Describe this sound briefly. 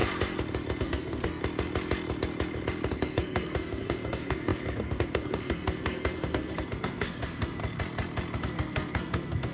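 Jonsered two-stroke chainsaw starting up: two short bursts.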